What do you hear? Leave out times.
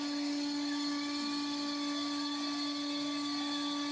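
CNC router's spindle running with a steady high whine as its bit cuts a line drawing into an MDF sheet, with fainter tones sweeping up and down as the head traces the curves.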